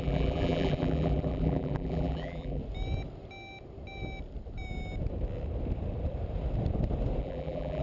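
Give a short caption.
Airflow rushing over the microphone of a paraglider in flight, swelling and easing, while the pilot's variometer beeps.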